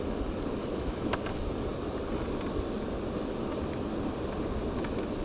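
Steady wind noise buffeting the microphone, with water noise under it and a single sharp click about a second in.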